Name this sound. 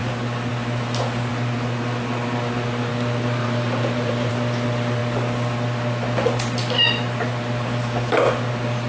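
cat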